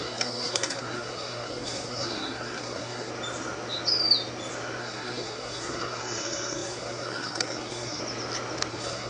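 Birds chirping, with short high chirps scattered throughout and one louder falling chirp about three and a half seconds in, over a steady low hum.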